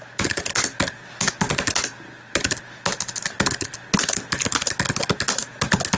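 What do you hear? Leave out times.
Typing on a computer keyboard.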